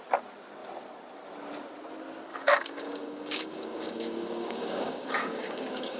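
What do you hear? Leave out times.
Scattered light clicks and knocks at irregular intervals over a faint background hiss.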